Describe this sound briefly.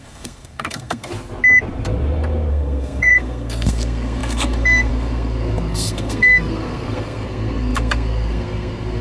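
Inside a car: a few clicks.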